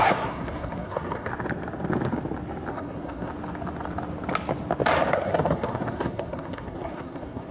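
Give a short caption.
Skateboards on stone tile paving.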